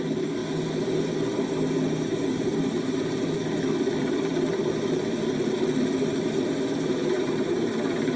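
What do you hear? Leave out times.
US Coast Guard rescue helicopter hovering low overhead: a steady, unbroken din of rotor and turbine engine noise.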